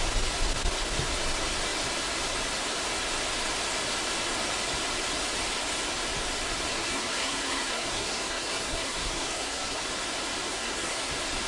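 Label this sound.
stream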